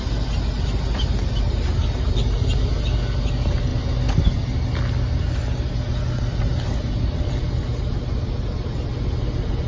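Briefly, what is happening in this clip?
Engine of a 2003 Chevy-chassis Collins small school bus idling steadily, a low, even drone.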